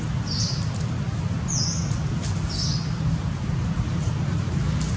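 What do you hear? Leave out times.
A bird chirping.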